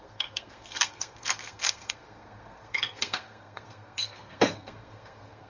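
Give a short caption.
Black pepper being ground from a pepper mill over a bowl of salad.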